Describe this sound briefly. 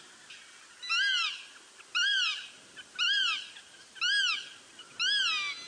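Eurasian lynx giving repeated meow-like calls.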